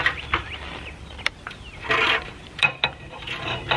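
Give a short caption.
An axe blade being ground on the stone wheel of a hand-cranked 1920s Keystone Iron City grinder, putting a rough new surface on the edge.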